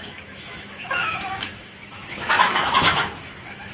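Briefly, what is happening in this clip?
Hens clucking in short calls.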